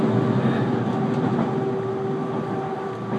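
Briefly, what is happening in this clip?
Cabin noise of a JR Central 373 series electric train running along the line: a steady rumble of wheels on rail with a faint steady motor whine.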